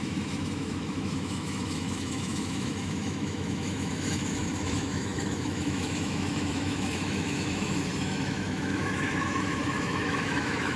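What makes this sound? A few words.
combine harvester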